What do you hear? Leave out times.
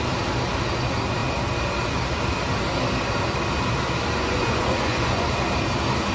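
Narrow-body twin-jet airliner's engines idling as it taxis slowly in to the gate.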